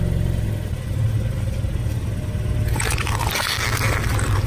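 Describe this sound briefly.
A slow-rolling car tyre crushes small plastic toys and tubes over a steady low engine hum.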